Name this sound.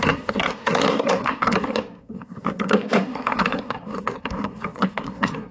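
chalk pieces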